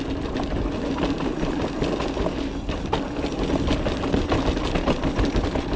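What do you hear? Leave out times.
Hardtail mountain bike, a Voodoo Bizango 29er, rumbling and rattling as it rides fast over a bumpy dirt trail, picked up by a chest-mounted action camera.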